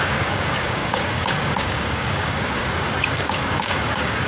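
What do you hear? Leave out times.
Pileated woodpecker excavating a cavity in a tree trunk.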